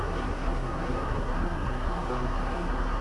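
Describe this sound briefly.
Scammell S26 heavy haulage tractor's diesel engine heard from inside the cab, running steadily as the truck moves slowly along, with a steady high whine over the deep engine note.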